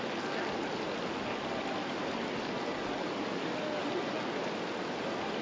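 Steady rain falling on shallow floodwater covering a street: a continuous, even hiss of drops hitting the water.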